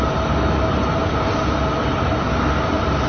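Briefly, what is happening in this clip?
Steady gym room noise.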